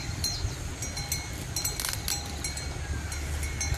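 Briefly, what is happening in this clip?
Tinkling of a bell on a grazing cow, ringing on and off, with a few sharp snaps as ears of corn are broken off the stalks.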